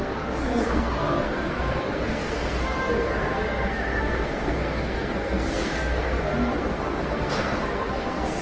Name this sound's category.
Soundscapes > Indoors